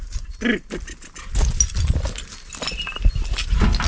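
Sheep in a pen: one short bleat just under a second in, then steps shuffling and clicking on stony ground, with a low rumble underneath.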